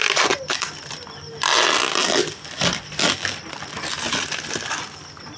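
Thin plastic bags crinkling and tearing as they are peeled off frozen blocks of chocolate ice, with one long loud rustle about one and a half seconds in and a few sharp crackles after it.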